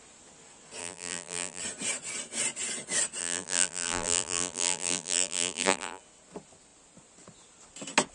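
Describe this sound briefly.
Japanese pull saw cutting hardwood flush against a wooden mallet head.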